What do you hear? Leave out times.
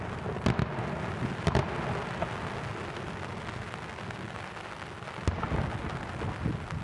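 Daytime fireworks shells bursting in the air.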